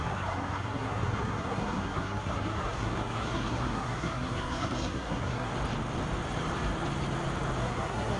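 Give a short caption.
Motorcycle engine running at a steady low speed while riding past stopped traffic, under loud wind rush on the rider's camera microphone.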